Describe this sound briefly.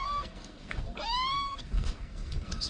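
Street cats meowing.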